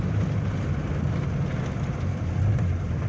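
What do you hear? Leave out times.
Vehicle engine running, heard from inside the cabin while driving.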